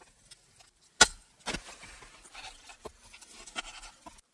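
Knife and wooden fork at work on sauce-glazed barbecue ribs on a board: a sharp knock about a second in, a second one half a second later, then lighter clicks and scrapes.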